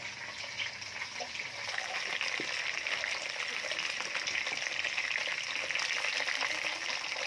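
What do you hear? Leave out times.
Whole fish frying in hot oil in a wok over a wood fire: a steady sizzle with fine spattering crackles.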